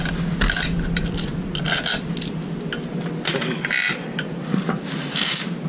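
Steel tools and fittings clinking against a Vespa's aluminium engine crankcase while a crankshaft seal-fitting tool is bolted on by hand. There are about four separate short metallic clinks, each ringing briefly.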